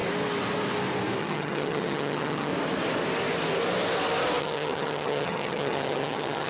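Several dirt-track modified race cars running at racing speed around a dirt oval. Their engines blend into a steady roar whose pitch wavers up and down slightly.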